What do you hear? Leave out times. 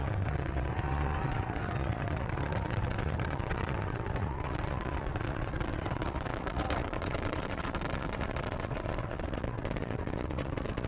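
Space Shuttle Discovery's solid rocket boosters and main engines at liftoff, heard from about 3 miles away: a deep, steady rumble laced with rapid crackling.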